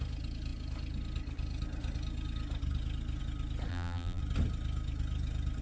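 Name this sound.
car engine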